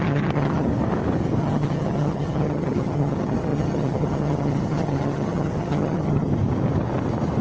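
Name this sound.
wind noise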